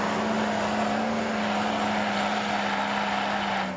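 Off-road 4x4's engine held at high, steady revs under load, one sustained drone. It falls away sharply near the end.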